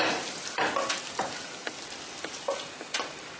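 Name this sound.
frying pan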